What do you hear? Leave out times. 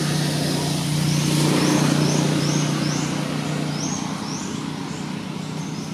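Outdoor forest ambience.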